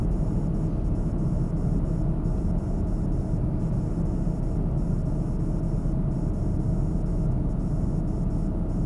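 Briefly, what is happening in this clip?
A vehicle driving on the road: a steady low engine and tyre rumble.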